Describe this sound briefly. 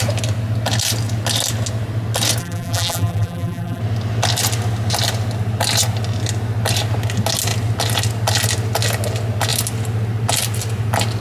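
Bearded dragon chewing a live giant hissing cockroach: a run of irregular sharp crunches as its jaws crack the roach's hard shell.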